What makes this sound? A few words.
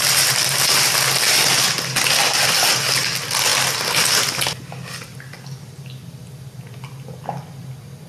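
paper wrapper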